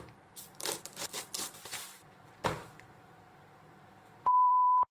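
A rapid run of sharp clicks and knocks, then one more a moment later, followed near the end by a single steady high beep about half a second long.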